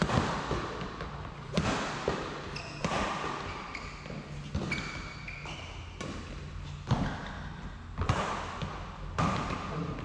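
Badminton rally: rackets striking a shuttlecock about once a second, each hit a sharp crack that rings on in a large hall, about eight hits in all.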